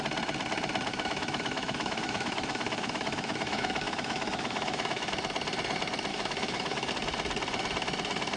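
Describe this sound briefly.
A small single-cylinder steam engine, 38 mm bore and stroke, fed by a coal-fired copper boiler, running steadily as it drives a steam canoe's propeller at cruising speed. The mechanical running sound stays even throughout.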